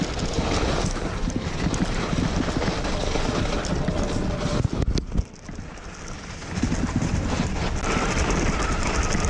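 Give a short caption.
Steady rushing noise of an e-mountain bike riding a trail of thawing snow: tyres on the wet snow, the bike's running noise and wind on the camera.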